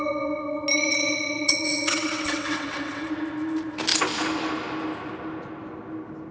Montreal: Lachine Canal: Silo - Lachine Canal: Silo
Broken leaded glass shards falling twelve stories down in an empty silo. A hatch in the floor that leads down, down, down; impossibly vast and dark. The only way to hear the size of the space is to sing and to throw, so we do. The structures around the silos crack and cave in, but the giant cement cylinders stand like Ozymandias at the edge of the canal.